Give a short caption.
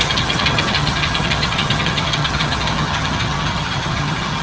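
7¼-inch gauge miniature passenger train running along the track, a rapid, even clicking over a low rumble that slowly fades as the train draws away.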